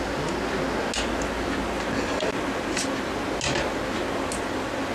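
Small sharp clicks and snaps of plastic and metal parts as a disposable lighter is pried apart by hand, about six at uneven intervals, the loudest a double click a little past halfway.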